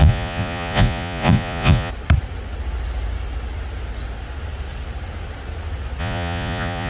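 Machete chopping a wooden stake to a point: five sharp strikes about half a second apart, then the chopping stops.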